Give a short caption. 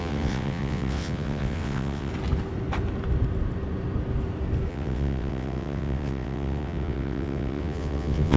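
2022 Ford F-150 Lightning electric pickup being driven, with no engine note: a steady low rumble of road and tyre noise.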